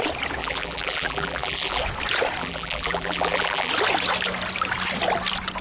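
Kayak paddle strokes: the blades dipping into choppy lake water with irregular splashes and drips.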